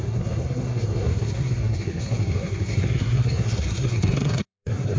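An engine idling steadily, a loud low hum; the sound cuts out for a moment near the end.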